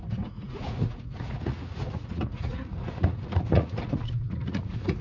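Scattered light clicks and knocks of hands and metal tools working on a car's brake master cylinder and ABS module assembly and its brake line fittings in the engine bay, with a sharper knock a little under three and a half seconds in.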